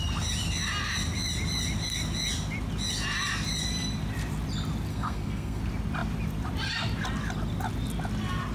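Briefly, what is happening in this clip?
Birds calling.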